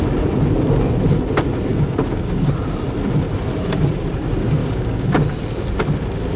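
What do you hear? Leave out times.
Car cabin noise while driving in rain: a steady low road and engine rumble, with raindrops and windshield wipers ticking now and then on the glass.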